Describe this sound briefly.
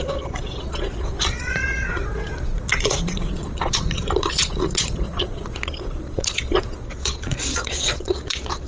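Close-up chewing and mouth sounds of a person eating fried chicken and rice by hand, with scattered small wet clicks and light crunches.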